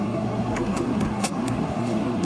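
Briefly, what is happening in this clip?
Car engine idling, a steady low hum heard from inside the cabin, with a few light clicks as a seatbelt is fastened.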